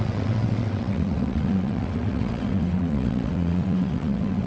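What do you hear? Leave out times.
Scania K250 UB city bus's rear-mounted five-cylinder Scania DC09 diesel, heard from inside the cabin while driving.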